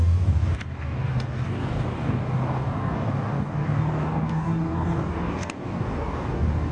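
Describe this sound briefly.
Road traffic: a vehicle engine hums steadily.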